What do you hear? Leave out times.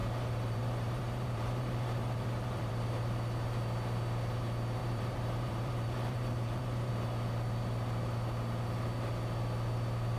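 Cessna 182's six-cylinder piston engine and propeller droning steadily in cruise, heard from inside the cabin, with an even low hum and no change in power.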